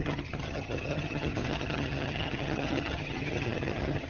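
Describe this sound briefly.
Mountain bike ridden over a rough dirt trail: continuous tyre and ride noise, with many short knocks and rattles as the bike hits bumps.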